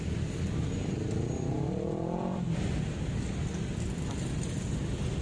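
Loud, steady low rumble of vehicles passing close by. About one and a half seconds in, one engine rises in pitch as it speeds up, then cuts off near the three-second mark.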